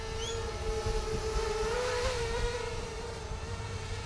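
Diatone mini quadcopter's brushless motors (RCX 1806) and propellers whining steadily in a hover, the pitch wavering and rising slightly about two seconds in as the sonar altitude hold works the throttle.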